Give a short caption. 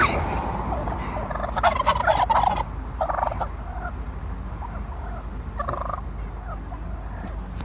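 Wild turkey toms gobbling.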